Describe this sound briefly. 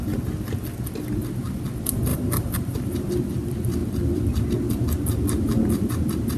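Lop-eared rabbit chewing carrot greens: a fast run of small, crisp crunching clicks, with a few sharper snaps along the way.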